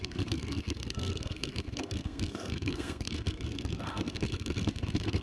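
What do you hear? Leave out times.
Mountain bike descending a rough trail: steady rushing wind noise on the camera microphone, with the bike clattering and rattling over the ground.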